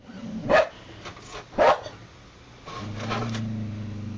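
A dog barking loudly at a printer: two barks about a second apart, then fainter short yips. A steady low hum comes in about three seconds in.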